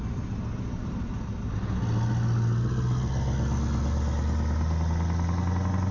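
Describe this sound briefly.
Scania R500's V8 diesel engine with open exhaust pipes, driving and pulling hard with a deep, steady drone.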